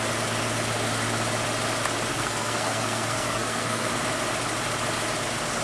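A 1545 rice combine harvester running steadily while cutting paddy: a steady low engine hum under an even hiss.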